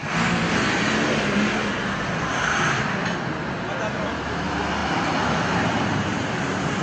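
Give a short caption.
A military vehicle driving past, its engine noise steady, with people's voices mixed in.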